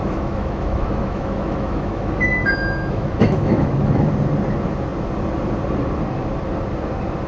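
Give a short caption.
Nippori-Toneri Liner rubber-tyred automated guideway train running along its guideway, heard inside the car as a steady rolling rumble with a motor hum.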